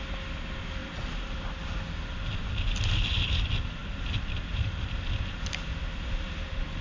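Wind buffeting the microphone on a moving outrigger boat, over the steady running of the boat's engine and rushing water, with a brief louder hiss a little before halfway and a sharp click a little later.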